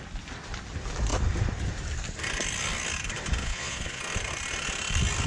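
Mountain bike rolling along a dirt trail: the rear freehub clicking as a ratchet while the wheels turn, over a steady rush of tyre noise, with a few sharp knocks from the bike around a second in.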